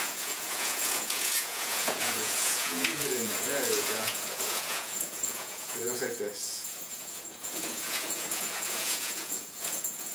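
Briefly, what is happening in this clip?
Latex twisting balloons squeaking and rubbing against each other as they are twisted and tucked into a balloon figure. The squeaks come in short, wavering groups several times, over a steady rustle of rubber.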